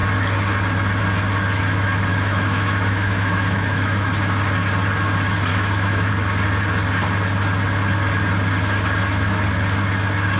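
Reef aquarium equipment running: a steady low electrical hum with a faint hiss above it.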